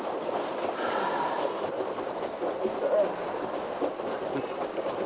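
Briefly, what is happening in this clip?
Steady outdoor background noise over a park lake, with faint distant voices now and then.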